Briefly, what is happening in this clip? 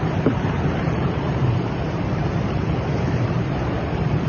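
Steady rushing of turbulent water churning against a concrete channel wall, an even noise with no separate splashes standing out.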